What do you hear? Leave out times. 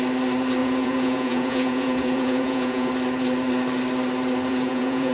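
Countertop blender motor running at a steady speed, blending kale leaves with water into juice.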